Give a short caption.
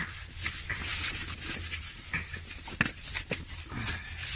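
Dry leaf litter rustling and scraping as it is rubbed against the side of a steel camp pot to wipe off soot, in uneven scrubbing strokes.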